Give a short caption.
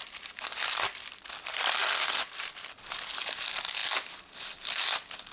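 Toasted sheets of gopchang-gim, dried laver seaweed, torn by hand into a bowl: dry, crisp crackling and tearing in irregular bursts with short pauses between handfuls.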